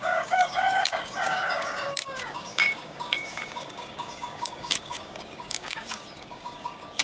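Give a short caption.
A rooster crowing and chickens clucking, with scattered sharp clicks and knocks.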